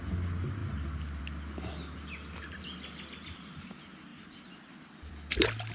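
Insects chirping faintly in the background. Near the end, a sharp splash as a small bass is dropped back into the pond water on its release.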